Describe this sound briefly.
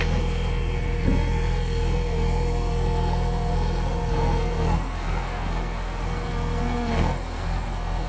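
Diesel engines of a JCB 3DX backhoe loader and a Swaraj 735 tractor idling with a steady low hum.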